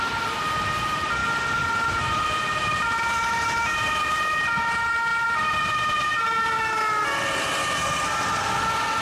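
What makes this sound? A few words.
siren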